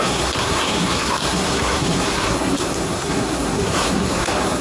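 Eating sounds: chewing, with small irregular clicks of wooden chopsticks, about a dozen over a few seconds.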